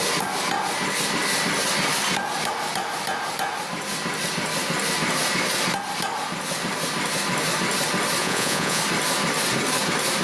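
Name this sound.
power hammer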